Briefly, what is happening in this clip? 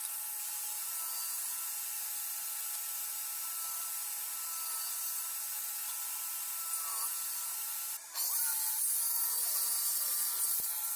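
Table saw running with a steady whine, and the rough hiss of the blade cutting through wood as boards are pushed through on a crosscut sled.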